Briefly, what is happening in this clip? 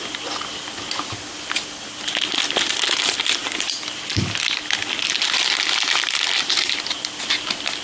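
Thin clear plastic bag crinkling as it is handled and opened to take out a plug adapter.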